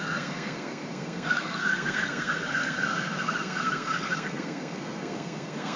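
Fishing reel being cranked to retrieve a lure: a steady whine from the reel that breaks off briefly about half a second in, runs again for about three seconds, stops, and starts up once more near the end. A low rushing background lies underneath.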